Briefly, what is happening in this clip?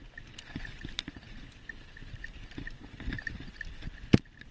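Mountain bike rolling fast over a leaf-covered dirt trail: a steady rush of tyre noise with constant rattling and clicking from the bike, and sharp knocks as it hits bumps, four of them standing out.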